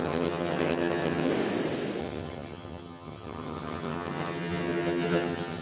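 Small Sea of Azov waves breaking and washing up a sandy shore, the surf swelling twice, with wind buffeting the microphone.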